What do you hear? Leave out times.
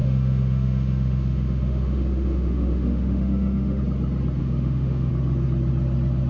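A 2008 Mustang GT California Special's 4.6-litre three-valve V8 idling steadily after a cold start, through Pypes axle-back mufflers.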